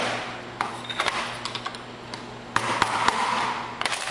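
Hammer tapping the lip-type shaft seal out of a Denso 10PA A/C compressor's nose housing from behind: scattered sharp metallic taps and clinks, with a quick cluster of them near the end.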